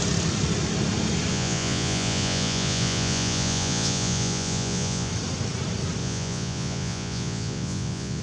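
Steady background rumble of road traffic with a low engine hum.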